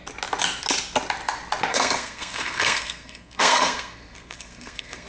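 Plastic lure packaging being handled and pried open: a run of sharp clicks and crackles, then a louder rasping burst of plastic about three and a half seconds in.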